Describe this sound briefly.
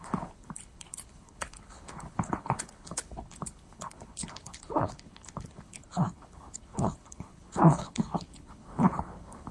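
Pomeranian eating wet dog food from a plate: irregular chewing and smacking sounds.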